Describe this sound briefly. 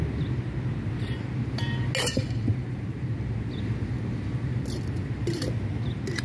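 Flair bartending bottles and a metal shaker tin clinking as they are tossed and caught.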